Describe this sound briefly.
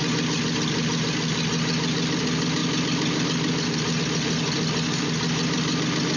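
Mercedes M123 straight-six petrol engine running at a steady idle.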